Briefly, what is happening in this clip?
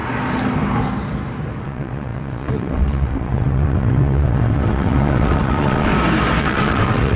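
Traffic noise from a car driving on a city street behind a diesel city bus.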